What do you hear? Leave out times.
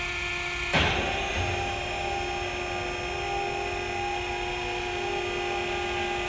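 Hydraulic deblocking rams of a bulk bag conditioner working: two hydraulic cylinders drive the conditioning platens in and out against a bulk bag, with a steady machine whine and hum.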